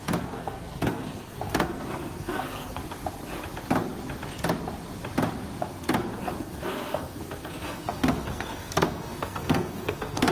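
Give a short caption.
Automatic 18650 battery-cell spot welding machine cycling in no-load run mode.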